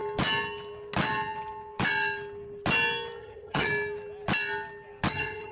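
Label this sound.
steel target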